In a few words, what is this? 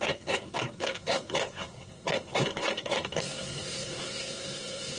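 cooking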